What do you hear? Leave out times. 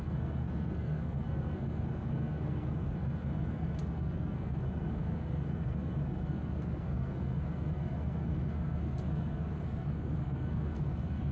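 Steady cabin noise inside a Boeing 737 at cruise: a constant low rumble of airflow and jet engines, with a faint steady high tone above it.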